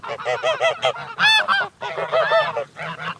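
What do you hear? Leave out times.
A run of animal calls. It opens with Pomeranian puppies yapping in short, sharp calls.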